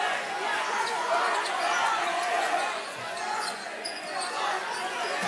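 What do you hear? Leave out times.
A basketball bouncing on a hardwood gym floor as it is dribbled, under a packed crowd of spectators talking and shouting in a large, echoing hall.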